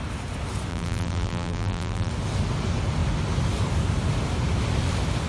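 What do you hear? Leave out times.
Breath blowing into a smouldering dry-grass tinder bundle to bring a bow-drill ember to flame, heard as a steady rushing noise.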